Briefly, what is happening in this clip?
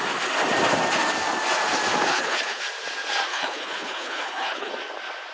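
Airbus A220-300 airliner with Pratt & Whitney PW1500G geared turbofans climbing away after takeoff.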